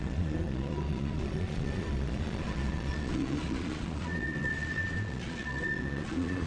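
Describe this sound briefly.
Freight train of tank cars rolling past, a steady rumble of wheels on rail.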